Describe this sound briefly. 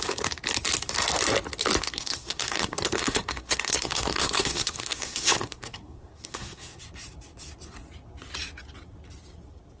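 A foil Pokémon booster pack wrapper being crinkled and torn open by hand.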